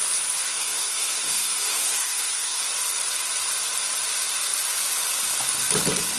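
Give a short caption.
Chopped onion sizzling in hot oil in a non-stick pan, a steady hiss with the wooden spoon scraping and knocking as it is stirred.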